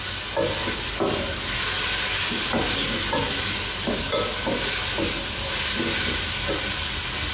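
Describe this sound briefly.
Chicken, onion and grated carrot sizzling in a pot while a wooden spoon stirs them, with scattered knocks of the spoon against the pot.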